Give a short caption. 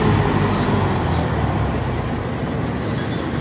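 Road traffic.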